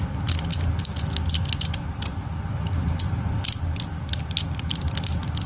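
Chain-of-cubes plastic fidget toy being twisted in the hands, its linked cubes clicking as they turn: sharp, irregular clicks, several a second in quick runs.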